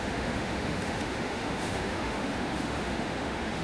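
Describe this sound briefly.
Mountain river running over stones and riffles: a steady rush of water.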